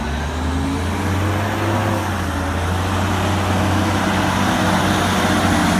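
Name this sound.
wheel loader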